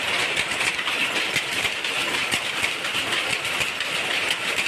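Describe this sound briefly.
Power loom running: a loud, steady mechanical clatter of rapid beats without a pause.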